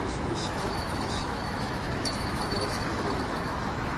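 Steady hum of distant city traffic, with a few faint small clicks over it.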